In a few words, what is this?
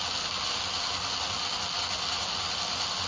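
gear motor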